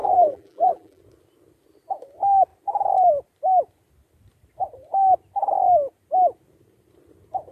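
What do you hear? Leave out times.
Spotted dove cooing.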